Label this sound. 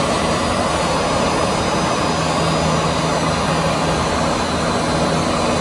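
heat gun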